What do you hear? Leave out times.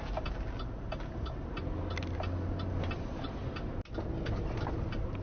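Road and engine noise inside a moving car's cabin, in several short stretches that change abruptly.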